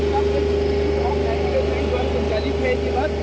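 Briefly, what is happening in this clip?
An engine idling with a steady, unchanging hum, alongside scattered background voices.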